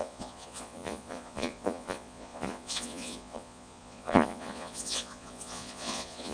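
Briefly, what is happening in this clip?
Close-miked biting and chewing of soft packaged snack cakes: many quick, crisp clicks and small crunches in an irregular run with no pause.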